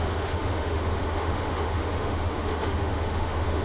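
Cabin noise of an Airbus A350-900 taxiing: a steady low rumble from its Rolls-Royce Trent XWB engines at taxi power and the wheels rolling over the taxiway, with a faint steady whine and a few light knocks.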